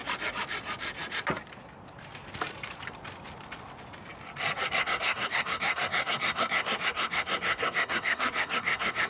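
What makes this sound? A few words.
hand saw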